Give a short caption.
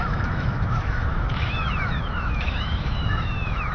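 Wind buffeting the microphone in a steady low rumble, with the thin whine of the E-flite UMX Turbo Timber Evolution's small electric motor sliding down in pitch several times as the throttle comes back.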